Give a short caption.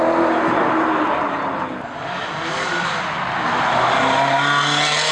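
High-performance car engine revving hard as it accelerates away, its pitch rising and falling through gear changes.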